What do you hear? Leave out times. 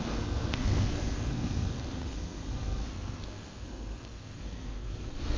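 Heavy summer downpour with gusting wind and a deep low rumble.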